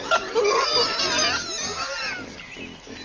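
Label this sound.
wild boar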